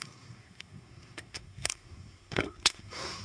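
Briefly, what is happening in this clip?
Knife working dry wood.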